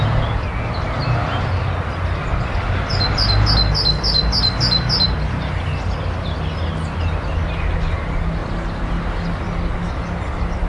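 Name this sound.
bird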